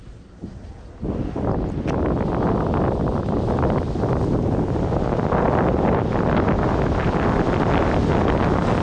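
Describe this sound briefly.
Wind buffeting the microphone of a camera carried by a rider going downhill, mixed with the scrape of sliding over groomed snow.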